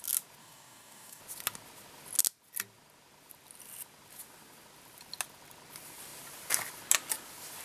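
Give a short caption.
Light, irregular clicks and ticks of a whip finish tool and tying thread being worked at a fly-tying vise, tying off the thread at the head of the fly.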